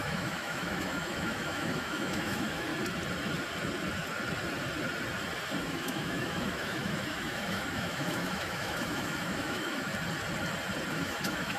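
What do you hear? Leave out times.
Old brass pressure-stove burner running with a steady roar and hiss, with duck slices sizzling in the frying pan above it.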